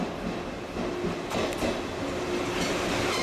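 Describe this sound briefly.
A Shinano Railway 115-series electric multiple unit running into the station and slowing to a stop, its wheels clicking over rail joints.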